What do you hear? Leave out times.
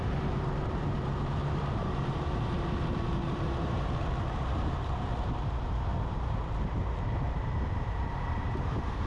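Motorcycle engine running at riding speed under wind and road noise.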